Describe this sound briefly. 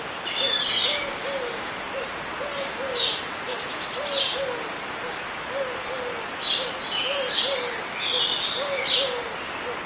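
Garden birdsong.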